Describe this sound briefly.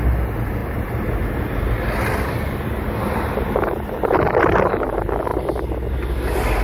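Car cabin road noise while driving.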